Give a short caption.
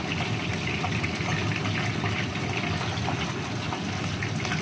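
Whole tilapia frying in hot oil in a non-stick wok: a steady sizzle with fine crackling throughout.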